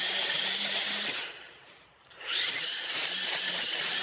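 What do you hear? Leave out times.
String trimmer running at high speed and cutting long grass, its motor tone wavering slightly as the load changes.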